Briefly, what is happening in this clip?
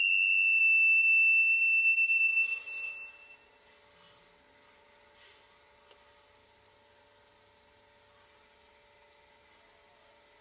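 Acoustic feedback (Larsen effect) between a microphone and a loudspeaker cone carried on robotic arms.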